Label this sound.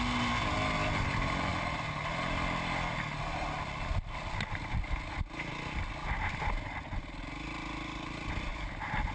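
dirt bike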